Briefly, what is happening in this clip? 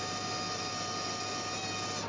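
CRS-V sonic drill rig running.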